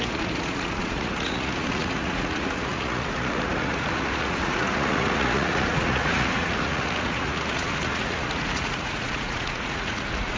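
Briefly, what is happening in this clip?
Steady rain with the hiss of traffic on a wet city street.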